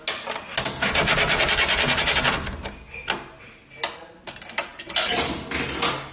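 Coins being fed into a coin-operated cigarette vending machine: scattered clicks and clinks, a run of rapid even clicking about ten a second lasting under two seconds, and a rattling burst near the end.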